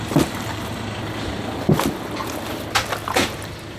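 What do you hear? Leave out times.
Kitchen work in a fried chicken shop.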